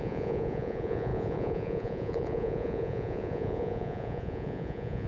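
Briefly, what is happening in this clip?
MRT Blue Line metro train running between stations, heard from inside the carriage.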